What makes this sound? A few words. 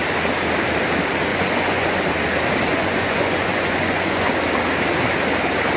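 ambient noise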